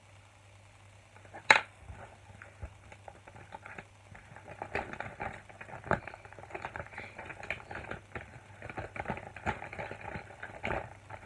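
Hands rummaging through a fabric zip bag of small items: a sharp click about one and a half seconds in, then a long run of small clicks, rattles and rustles as things inside knock together.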